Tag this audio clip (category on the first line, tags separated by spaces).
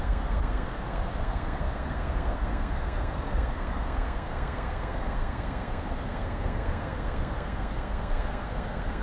Soundscapes > Nature
Dendrophone nature alice-holt-forest natural-soundscape artistic-intervention data-to-sound modified-soundscape raspberry-pi field-recording soundscape weather-data sound-installation phenological-recording